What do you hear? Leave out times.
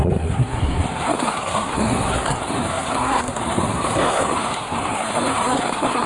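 Skis and a pulka sled gliding over packed snow, a steady hiss of runners on snow mixed with wind on the microphone.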